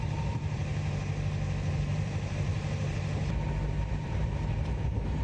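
Fairy Queen steam train running along the line: a steady, loud rumble of the train on the track, with a faint steady tone above it.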